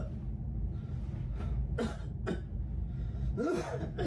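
A person's short throaty vocal sounds, five brief bursts spread across a few seconds, over a steady low rumble.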